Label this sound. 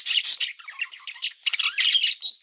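budgerigar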